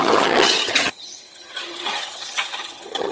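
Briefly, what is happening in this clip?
Mountain bikes rolling past one after another on dirt singletrack. Each pass is a rush of tyre noise that swells as the bike nears, several cut off suddenly.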